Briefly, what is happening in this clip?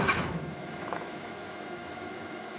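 Wire-feed (MIG) welding arc on steel plate, crackling.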